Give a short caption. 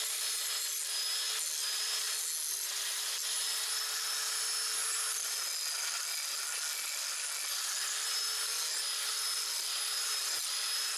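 Hand-held electric angle grinder running and grinding on a painted steel drawbar piece: a steady motor whine over a harsh grinding rasp.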